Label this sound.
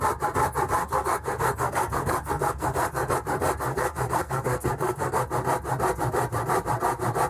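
hand saw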